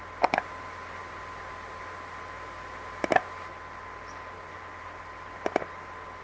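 Three quick double clicks of a computer mouse, spread a few seconds apart, over a steady microphone hiss with a faint high hum.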